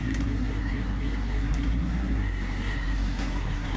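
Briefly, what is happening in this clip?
Rock-crawling buggy engines working under load, revving up and falling back again and again as the rigs climb a rock ledge. A steady high whine sits over the engine for much of the time, with scattered knocks.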